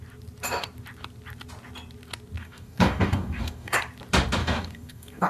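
A cat biting and chewing on a southern flying squirrel, close to the microphone: a few separate loud chewing sounds, one about half a second in, a cluster from about two and a half to four and a half seconds in, and one near the end.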